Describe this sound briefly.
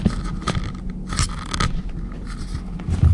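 A kitten's paws and claws scuffling and scratching on carpet as she pounces on a dragged feather boa.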